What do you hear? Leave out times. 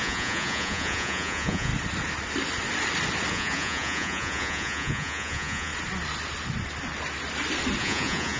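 Wind buffeting the microphone, with low gusts now and then, over a steady wash of small lake waves on the shoreline rocks.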